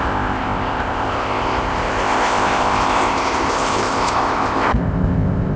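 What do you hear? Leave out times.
Outdoor riverside ambience.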